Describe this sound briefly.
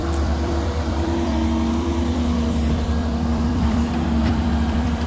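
Cat 308 mini excavator's diesel engine running steadily, with a hum whose pitch shifts several times as the hydraulics work the arm and bucket.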